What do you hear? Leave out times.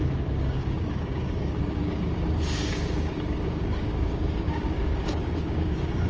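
Engine and road noise inside a moving bus.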